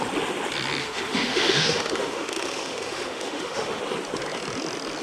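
Shallow creek water rushing over a riffle below a fallen log, a steady noise with a brief louder swell about one and a half seconds in.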